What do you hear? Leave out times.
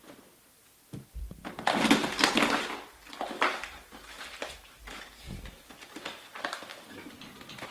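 Crinkling and rustling of foil trading-card pack wrappers and cards being handled, in a series of short bursts.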